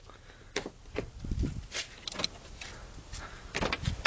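Car door of a 2002 Infiniti G20 being opened and handled: a series of clicks and knocks from the latch and door, the sharpest near the end, over the rumble and rustle of a handheld camera.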